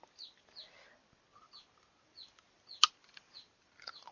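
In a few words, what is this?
bird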